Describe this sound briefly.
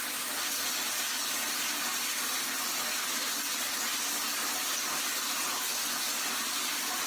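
Water running steadily from a tap, an even hiss with no break.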